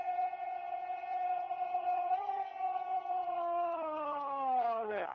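A male radio football commentator's long, drawn-out shout of "gol" for a goal, held on one loud note. It lifts slightly about two seconds in, then slides down in pitch and breaks off a little before the end.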